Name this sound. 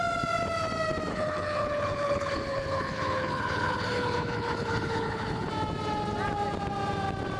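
siren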